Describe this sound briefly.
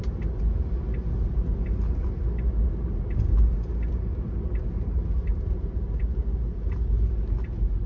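Steady low rumble of a car driving on wet city streets, heard from inside the cabin: engine and tyre road noise, with a few faint ticks.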